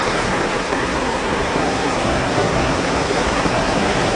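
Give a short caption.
Small Black Sea waves breaking and washing up a sandy beach: a steady hiss of surf that swells slightly as each wave comes in.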